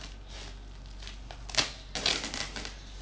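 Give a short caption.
A parcel box's packaging being pulled and torn open by hand.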